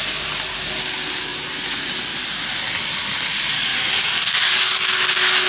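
KATO N-gauge model train (JR Shikoku N2000 series, five cars) running on canted model track. It makes a hissing rattle of wheels on the rails that grows steadily louder as the train approaches and passes close by. A whine comes in near the end, and there are a few small clicks.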